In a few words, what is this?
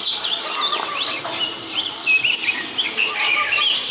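birds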